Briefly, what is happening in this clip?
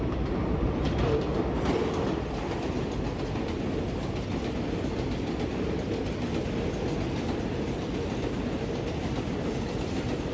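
R142 subway train running past on elevated steel track.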